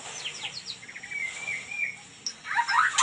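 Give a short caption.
White-rumped shamas calling: harsh chattering squawks mixed with short whistled notes, among them a high falling whistle.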